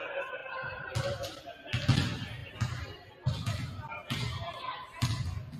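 Basketball bouncing on a hardwood gym floor, about six thuds roughly a second apart, with voices chattering in the background.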